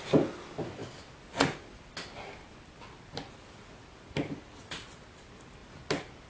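About eight faint, light taps and clicks at irregular intervals from hands handling a wooden strip while spreading construction adhesive on it.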